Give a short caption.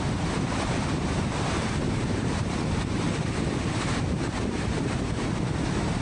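Steady road and wind noise from a car driving at highway speed: an even, low rushing sound.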